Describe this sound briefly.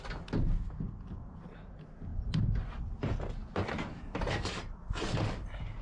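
Irregular knocks, clunks and short scrapes of hand tools and metal hardware being worked against a solar panel racking rail.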